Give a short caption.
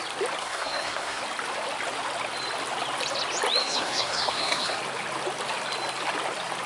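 Shallow stream running over rocks, a steady rushing trickle.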